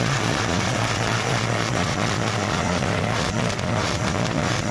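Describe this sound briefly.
A motor vehicle engine running steadily at an even speed, with a fast, dense pulsing.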